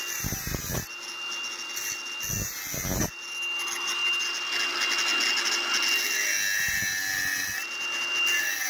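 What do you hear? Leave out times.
Angle grinder with a thin cutting disc running at a steady high whine while it cuts through the steel tube of a VW Beetle front axle beam, with a harsh grinding rasp from the disc biting the metal.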